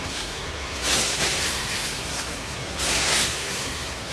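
Boots scuffing and kicking through dry leaf litter, with two louder crunching sweeps of leaves about a second in and about three seconds in, and a short sharp click near the end.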